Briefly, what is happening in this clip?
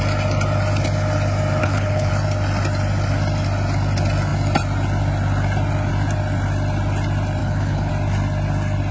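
A tractor's diesel engine working under load as it pulls a disc plough through dry soil.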